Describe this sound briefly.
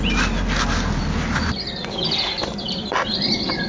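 Small birds chirping and singing.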